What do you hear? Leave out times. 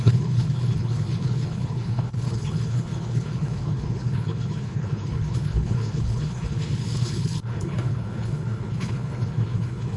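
A steady low rumble.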